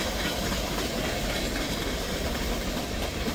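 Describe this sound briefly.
Freight cars of a passing freight train rolling by at close range.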